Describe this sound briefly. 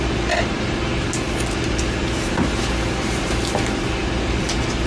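Scattered light clicks and taps at irregular intervals.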